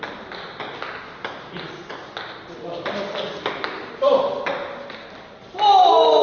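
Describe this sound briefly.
Table tennis rally: the ball clicks again and again off the paddles and the table. Players' shouts come between the hits.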